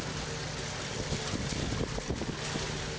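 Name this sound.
outboard motor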